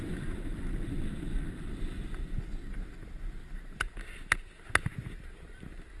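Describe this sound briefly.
Snowboard sliding over packed snow with wind buffeting the GoPro's microphone.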